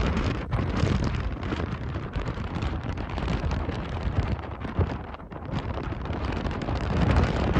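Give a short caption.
Wind buffeting the microphone in uneven gusts.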